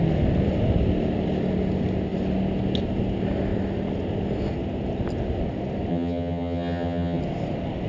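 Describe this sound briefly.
Wind rushing over a bike-mounted GoPro Hero2 microphone while riding in a group on a bike path, a steady low rumble along with the tyres on asphalt.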